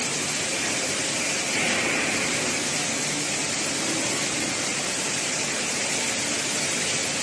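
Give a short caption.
Spiral welded pipe mill running in production: a loud, steady machinery din, an even hiss with a low hum and faint steady tones, and no distinct strokes or pauses.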